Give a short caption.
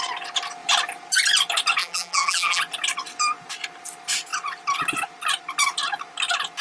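Cardboard boxes and plastic-wrapped food packages being picked up, moved and set down on a wooden table.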